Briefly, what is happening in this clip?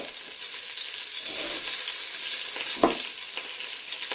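Beef searing in hot oil in a pot, a steady sizzle, with three knife chops through carrots on a cutting board.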